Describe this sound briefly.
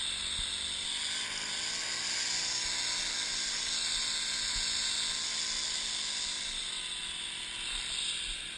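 String trimmer running while cutting grass along a lawn edge, its motor pitch wavering up and down as the line meets the grass.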